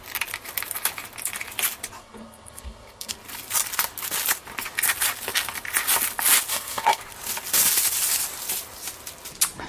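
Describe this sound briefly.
Clear plastic shrink wrap being torn and peeled off a cardboard kit box, crinkling and crackling throughout.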